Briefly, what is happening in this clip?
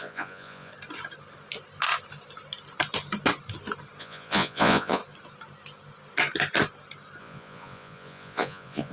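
Handling noises: scattered clicks, taps and light scraping as a plastic tray, cardboard packaging and a small cleaning brush are handled.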